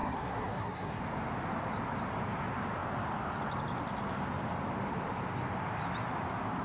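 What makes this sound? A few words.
outdoor ambience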